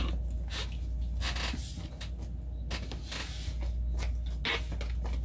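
Tarot cards being handled and shuffled: paper rustling and scraping with light taps, and two sharper clicks near the end.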